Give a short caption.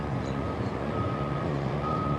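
A vehicle's reversing alarm beeping at an even rate, one steady pitch, over the low rumble of its engine.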